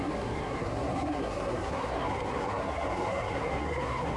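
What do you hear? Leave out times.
MTR M-Train metro car running between stations, heard from inside the carriage: a steady rumble of wheels on the track, with a thin motor whine that comes and goes and changes pitch a few times.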